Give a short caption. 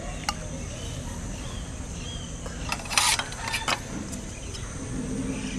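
Outdoor ambience with a steady high-pitched insect drone.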